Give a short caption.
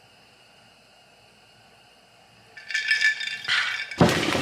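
Kitchen faucet water splashing loudly and unevenly into a stainless steel sink.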